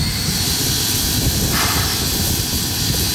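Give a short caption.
Steam locomotive standing with steam hissing steadily over a low rumble.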